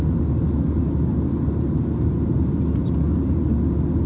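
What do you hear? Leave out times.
Steady low roar inside the cabin of a Boeing 737-900ER climbing out after takeoff, from its two CFM56-7B27E turbofan engines and the air rushing past the fuselage, heard from a window seat over the wing.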